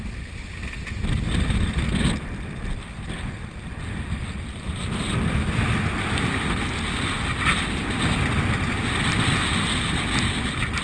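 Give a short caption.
Strong wind buffeting the microphone over the rush of waves breaking against a sailboat's bow in rough seas, the noise swelling and easing in surges as the hull meets each wave.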